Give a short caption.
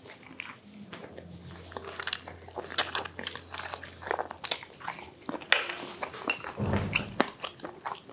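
Close-miked eating sounds: irregular crunchy bites and chewing of fried fast food.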